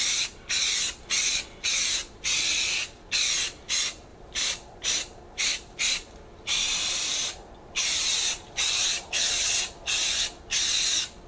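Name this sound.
spray can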